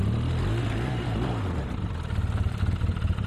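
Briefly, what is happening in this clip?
Polaris Sportsman ATV engine revving up and down as it crawls over rocks, its pitch rising and falling repeatedly.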